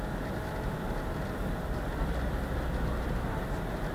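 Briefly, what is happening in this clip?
Steady road and engine noise inside a car cruising at highway speed, a low rumble throughout.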